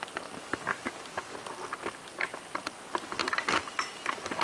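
Irregular light clicks and taps, coming closer together in the last second and a half.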